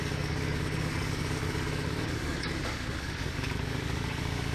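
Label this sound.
motorcycle engine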